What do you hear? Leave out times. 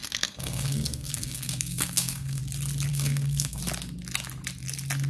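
Small plastic wrappers of individually wrapped Warheads sour candies crinkling as they are unwrapped, in light rustles and clicks.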